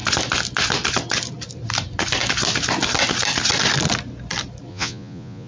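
A deck of tarot cards being shuffled by hand: rapid papery clicking in two runs, the second stopping about three and a half seconds in, followed by a few single card clicks.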